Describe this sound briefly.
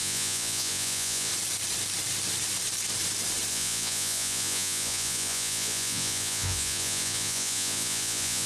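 Fillet steaks searing in butter on a very hot griddle pan, a steady hiss of frying fat.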